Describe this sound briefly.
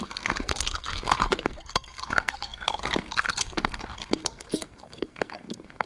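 Metal spoon stirring and scooping thick chili sauce in a glass jar.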